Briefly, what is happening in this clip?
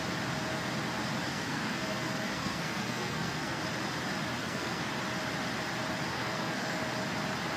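Steady rushing drone of airport ramp machinery with faint whining tones.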